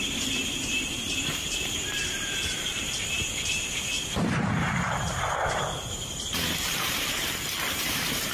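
Rainforest insects calling in steady high tones, one of them pulsing, with a single sudden sound about four seconds in.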